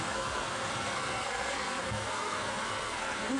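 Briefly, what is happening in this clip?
Hand-held hair dryer running steadily, blowing on a wet dog's coat to dry it.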